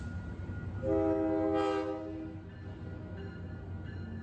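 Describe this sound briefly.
Metro-North diesel locomotive 112 sounds its horn, a chord of several notes, over the steady rumble of its diesel engine as it rolls through a grade crossing.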